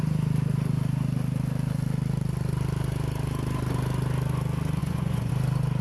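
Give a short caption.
16 hp Tecumseh OH160 single-cylinder engine of a 1970 Sears Suburban lawn tractor running steadily as the tractor is driven.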